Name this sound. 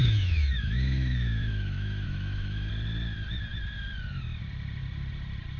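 motorcycle engine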